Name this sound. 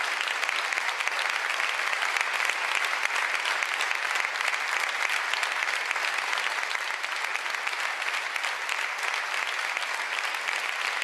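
applause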